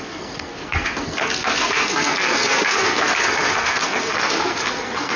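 Audience applauding: a few scattered claps about half a second in swell into steady clapping, which tails off near the end.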